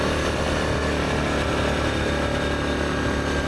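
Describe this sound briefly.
ATV engine running steadily under way at road speed.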